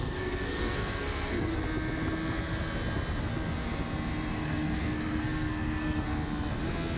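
Yamaha R3's 321 cc parallel-twin engine running at high, fairly steady revs under heavy wind rush on the microphone at speed. The engine note steps slightly about one and a half seconds in and shifts again near the end.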